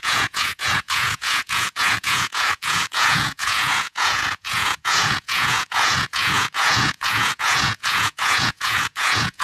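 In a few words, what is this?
velcro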